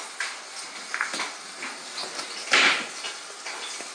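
A knife chopping an onion directly on a bare countertop with no cutting board: a few light taps, then one sharp, loud knock of the blade against the counter about two-thirds of the way through.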